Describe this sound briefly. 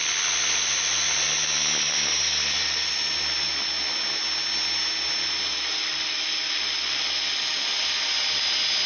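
Walkera V450D03 electric RC helicopter in flight, heard from a camera mounted on the airframe: a steady high whine from the brushless motor and rotor head.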